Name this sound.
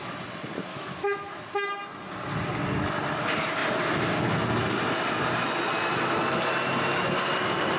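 train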